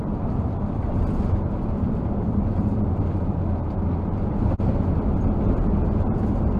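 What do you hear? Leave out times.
Steady engine and tyre-on-road drone heard inside a vehicle moving at highway speed.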